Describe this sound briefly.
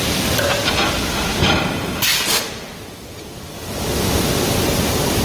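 Forge-shop machinery at a hot-die forging press: a steady hiss with a few short metallic knocks and clanks as a glowing billet is worked in the dies.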